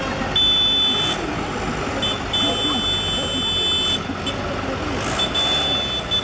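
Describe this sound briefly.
John Deere farm tractors' diesel engines running as the tractors drive slowly past one after another, with voices alongside.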